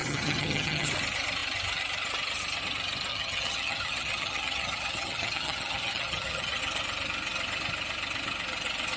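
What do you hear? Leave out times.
Massey Ferguson 241 DI tractor's three-cylinder diesel engine running steadily while pulling a plough through soil.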